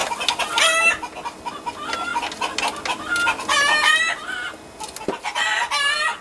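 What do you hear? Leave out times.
Birds calling in repeated clusters of short, pitched calls.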